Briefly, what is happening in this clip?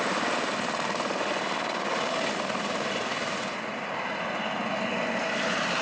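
Airbus Helicopters H130 with its Turbomeca Arriel 2B1 turboshaft engine, its rotor and turbine running at climb power as it flies overhead.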